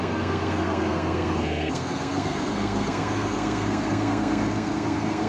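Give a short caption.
Cat D6G crawler bulldozer's diesel engine running steadily under load as it pushes soil.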